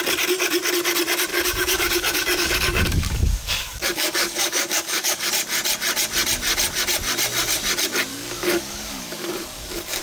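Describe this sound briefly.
Hand saw cutting into a solid wooden block with fast back-and-forth rasping strokes. It stops briefly a few times between cuts.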